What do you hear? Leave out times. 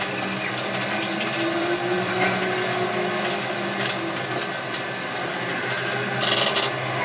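Paracord being worked by hand: soft rustling and scattered small clicks as the nylon cord is pulled and tucked.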